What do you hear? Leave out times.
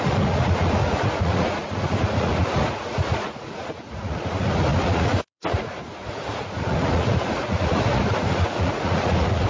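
Large waterfall's steady roar of rushing, crashing water.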